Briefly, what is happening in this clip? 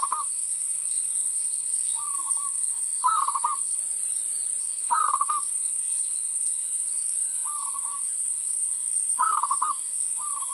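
Zebra dove (perkutut) cooing.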